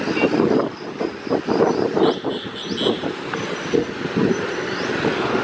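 Wind buffeting the microphone of a camera carried on a moving bicycle, with uneven knocks and rattles from the ride over the road.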